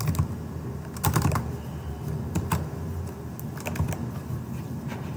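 Typing on a computer keyboard: scattered key clicks, some in quick runs, with short pauses between.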